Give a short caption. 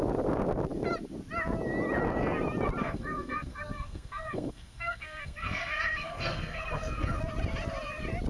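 A pack of beagles baying as they run a rabbit line.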